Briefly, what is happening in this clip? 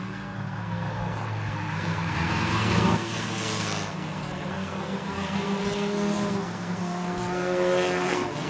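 Several enduro race cars' engines running laps on a short oval, swelling and fading and gliding up and down in pitch as the cars go by.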